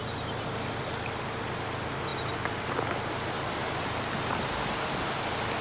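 A wide, shallow river rushing steadily, an even hiss of moving water with a few faint ticks in the middle.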